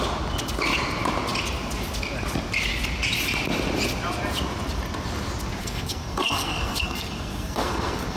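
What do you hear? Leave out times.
Tennis rally: a serve.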